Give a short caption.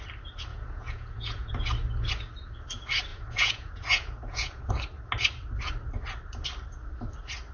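Spatula scraping and smearing ointment on a sheet of ointment paper: a faint run of short scrapes and taps.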